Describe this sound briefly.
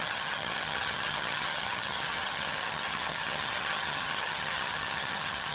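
Steam locomotive 45596 Bahamas, an LMS Jubilee 4-6-0, standing with its safety valves blowing off: a quieter rumble and faint hiss.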